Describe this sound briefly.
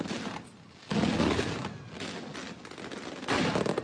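Fireworks going off in rapid volleys of sharp crackling bangs, easing into a quieter hiss.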